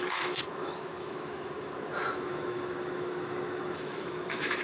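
Plastic film lid being peeled off a disposable tray of cooked brown rice, a short crinkly rip just after the start, then a spoon scraping rice out of the plastic tray near the end, over a faint steady hum.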